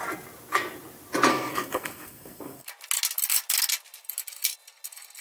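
Steel hinge parts being reassembled by hand: rubbing and sliding as the bushings and bolt go back into the hinge tube, then a quick run of sharp metallic clicks about two and a half seconds in.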